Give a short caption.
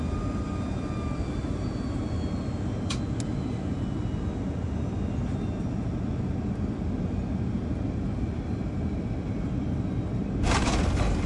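Cabin noise of an Airbus A330-200 on final approach, heard from a seat over the wing: a steady low rumble of airflow and its General Electric CF6 engines.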